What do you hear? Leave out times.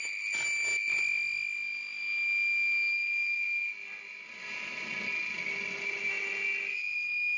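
A hand scraping tool pressed against a small acrylic knob spinning in a lathe's Jacobs chuck, giving a loud, steady, high-pitched squeal.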